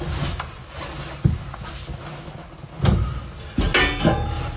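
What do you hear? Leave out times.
Scattered knocks, clicks and scrapes from handling parts against the oven's sheet-metal cavity while a replacement igniter is worked into position.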